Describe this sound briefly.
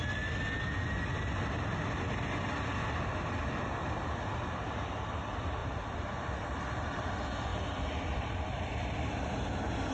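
Airliner jet engines running with a steady low rumble.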